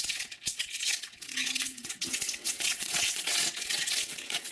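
A foil trading-card booster pack being crinkled and torn open by hand, a dense run of quick, sharp crinkles.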